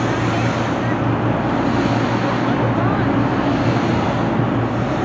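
Wind buffeting the microphone on an open ferry deck, over the steady low drone of the ferry's engine.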